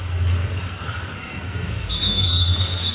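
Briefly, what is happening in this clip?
Roller skate wheels rolling across a hall floor, a low steady rumble.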